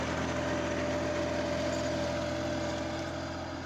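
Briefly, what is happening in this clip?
Small Captain 8G 4x4 diesel mini tractor's engine running steadily while pulling a plough through the soil.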